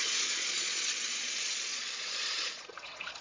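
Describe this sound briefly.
Homemade custom toilet flushing.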